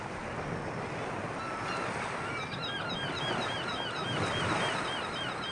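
Outdoor ambience with a steady wash of background noise, and birds calling in quick, repeated chirps that start about one and a half seconds in and grow busier.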